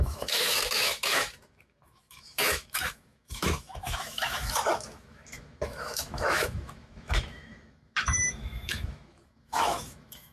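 Packing a cardboard record mailer: a long rasp of packing tape pulled off a handheld tape gun near the start, then shorter tape rasps, scraping and knocks of the package and tools on the desk.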